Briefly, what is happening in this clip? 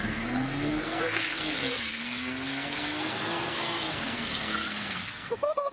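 A car engine held at high revs while the tyres spin and screech through a smoky burnout donut, the revs rising and falling.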